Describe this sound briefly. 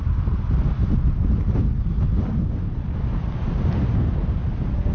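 Strong wind buffeting the camera's microphone: a loud, gusting low rumble.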